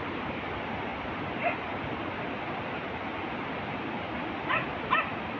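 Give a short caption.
Hunting beagle barking in short, high yelps: about seven scattered barks, several in quick pairs, over a steady rushing background noise.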